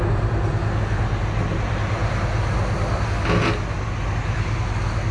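John Deere excavator's diesel engine running steadily, heard from inside the open cab.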